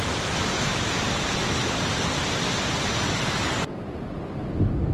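River whitewater rushing over a rock ledge, a steady full rush of water. It cuts off abruptly nearly four seconds in, leaving a low, uneven rumble of wind on the microphone.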